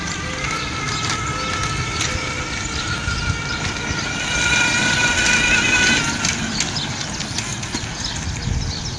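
Electric drive motor of a solar-electric reverse trike whining as it rides past, the whine rising slowly in pitch, loudest about four to six seconds in and cutting off suddenly near six seconds in. Scattered light clicks run alongside it.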